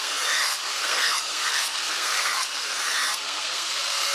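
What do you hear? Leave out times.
Angle grinder with an abrasive disc grinding the steel of a forged spear blade: the motor runs with a steady high hiss of disc on metal.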